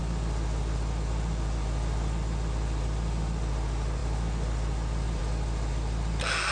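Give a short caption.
Homebuilt winch driven by a converted aircraft starter motor, running with a high electric whine that rises and falls slightly in pitch as it winds in cable.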